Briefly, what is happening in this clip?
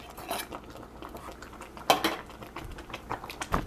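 A spoon scraping and clinking against a tin can of condensed cream of chicken soup and the rim of a cooking pot as the soup is spooned out and stirred in. The clinks and scrapes come quickly and irregularly.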